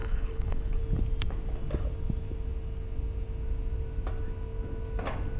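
Handling noise from an apartment door-intercom handset being picked up and held: a low rumble with scattered clicks and knocks, over a steady hum tone that runs throughout.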